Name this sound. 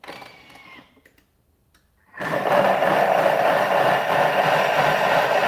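blender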